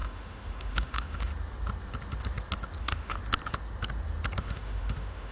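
Typing on a computer keyboard: quick, irregular key clicks, over a steady low hum.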